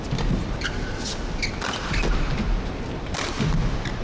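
Badminton racket strikes on a shuttlecock during a fast doubles rally: a series of sharp cracks, the loudest about two seconds in and again about three and a half seconds in, with fainter hits between.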